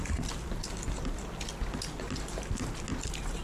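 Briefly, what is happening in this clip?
People eating chicken biryani by hand: chewing with many small wet mouth clicks and smacks, scattered irregularly, over a low steady hum.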